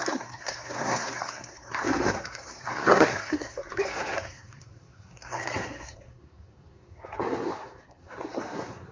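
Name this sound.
water splashing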